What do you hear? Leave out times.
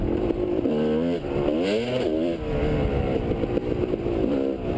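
Kawasaki KX250 dirt bike engine heard up close from the rider's camera, running hard and rising in pitch several times as it revs up through the gears, with steadier running in between.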